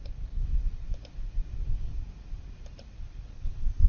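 A handful of faint, sharp clicks at a computer, one of them a close pair, over a low steady hum of room noise.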